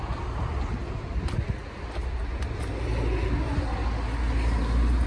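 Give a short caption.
A car going by.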